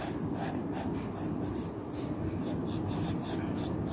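Graphite pencil scratching on paper in short, quick drawing strokes, about three or four a second, with a brief pause about two seconds in. Faint.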